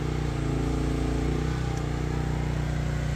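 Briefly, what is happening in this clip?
Chery one-ton mini excavator's Briggs & Stratton 13.5 hp engine running steadily while it digs.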